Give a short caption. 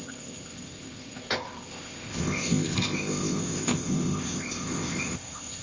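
Chickens clucking, with cooking in a wok over a wood fire.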